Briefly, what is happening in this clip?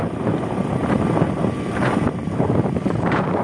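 Motorcycle running steadily along a road, its engine noise mixed with wind buffeting the microphone.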